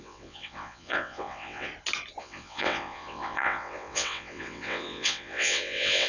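Close-up mouth sounds of a person eating mutton curry and rice: chewing with sharp, wet clicks and lip smacks every second or so, and a short hissy smack near the end.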